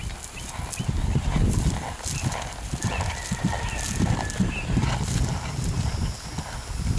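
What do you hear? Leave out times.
Horse's hooves thudding on grass at a canter, a steady rhythm of dull beats.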